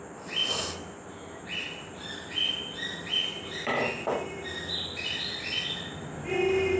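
Small birds chirping: a run of short, high chirps repeating for several seconds, with one longer call near the end. Two sharp knocks come about three and a half seconds in.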